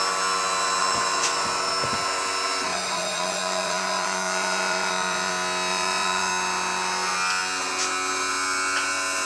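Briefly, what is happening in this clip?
Electric power trim-and-tilt motor on a 1989 Evinrude 175 HP outboard running steadily as it tilts the engine up, its hum shifting in pitch a couple of times as the load changes, with a few light knocks.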